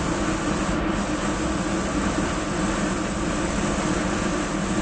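A hobby spray booth's extractor fan running steadily, with the hiss of an airbrush spraying; a short extra spurt of hiss comes about a second in.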